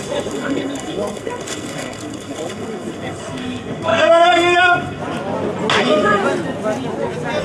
Pl. du Maréchal Foch, Saint-Omer, France - St-Omer - Marché du samedi
St-Omer
Marché du samedi matin - les marchands de fleurs (Tulipes...)